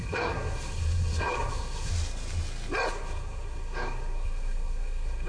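A dog barking repeatedly: single barks spaced a second or so apart, then three quick barks in a row near the end, over a low steady drone.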